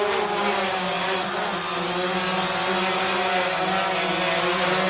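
Quadcopter drone's propellers buzzing steadily as it flies and hovers, a held multi-tone whine.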